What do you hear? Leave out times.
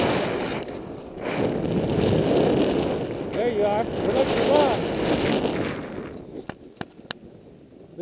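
Wind rushing over a body-worn camera's microphone and a snowboard sliding through powder snow on a run.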